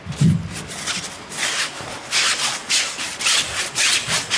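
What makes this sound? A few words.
paintbrush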